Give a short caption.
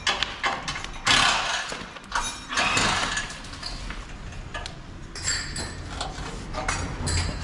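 Handling noise: rustling and scattered light clinks as hands work around the rear wheel of a new dirt bike.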